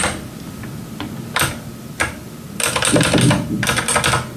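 Computer keyboard keys being pressed: a few single keystrokes, then two quick runs of presses about two and a half and three and a half seconds in.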